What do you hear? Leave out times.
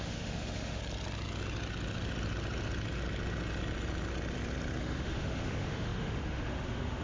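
Boeing Stearman biplane's radial engine and propeller running steadily in flight, its pitch shifting a few times, heard from the open cockpit under heavy wind rush.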